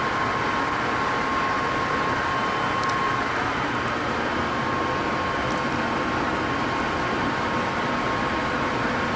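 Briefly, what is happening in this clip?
Steady hum and whir of an Amtrak Pacific Surfliner bilevel passenger train standing at the platform, its air-conditioning and onboard equipment running.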